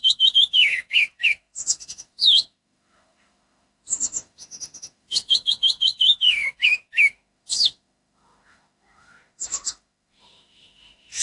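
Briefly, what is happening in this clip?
Caged orange-headed thrush singing in the full, open 'ngeplong' style.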